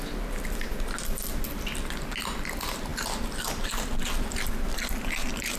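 A raccoon chewing and crunching Goldfish crackers: a quick, irregular run of small crisp crunches.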